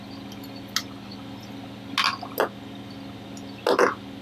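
A sharp click, then short scrapes and rustles of stiff PVC-insulated control wire being bent and routed by hand over contactors, loudest about four seconds in.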